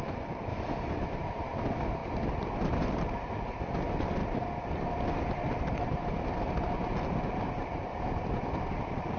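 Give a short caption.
Passenger train running at speed, heard from an open coach window: a loud, steady rush of wind and running noise, with sharp wheel clicks over the rails scattered through it.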